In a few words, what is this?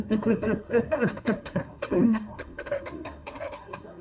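squeaky toy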